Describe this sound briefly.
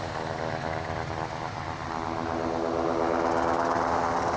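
Turbofan engines of a line of KC-135R Stratotankers (CFM F108) taxiing.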